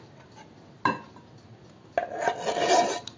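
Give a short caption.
A spoon scraping thick filling out of a pot into a glass baking dish.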